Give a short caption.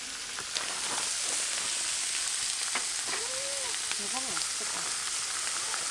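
Food frying in a pan, a steady sizzling hiss with scattered sharp pops of spattering fat.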